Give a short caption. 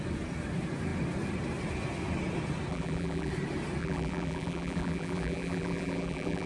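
Container freight train wagons rolling past close by: a steady, even rumble of wheels on rails with faint high squealing tones.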